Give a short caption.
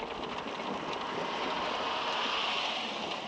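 Heavy thunderstorm rain pelting down, with thunder.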